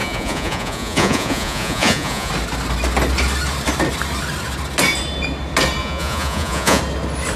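Passenger car wheels clicking over rail joints as the cars roll slowly past, a sharp knock every second or so over a steady low rumble that grows stronger about two and a half seconds in.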